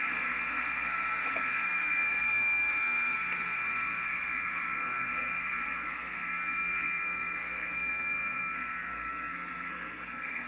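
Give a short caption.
Sound decoder in an HO-scale Intermountain SD40-2 model locomotive playing an EMD diesel through its small speaker as the model runs in reverse.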